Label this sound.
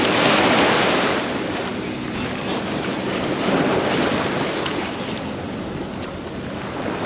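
ocean waves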